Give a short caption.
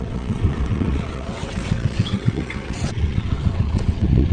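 Vehicle engine running with a low, uneven rumble, with wind buffeting the microphone.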